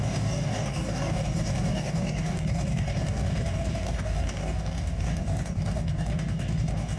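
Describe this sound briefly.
Two Chevrolet Camaro muscle-car engines, one after the other.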